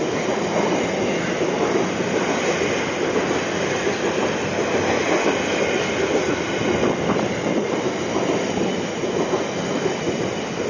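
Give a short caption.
Container wagons of a freight train passing close by: a steady rumble and clatter of steel wheels on the rails.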